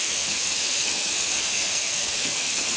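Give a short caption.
Garden hose spraying a steady jet of water into a plastic kiddie pool, a constant hiss.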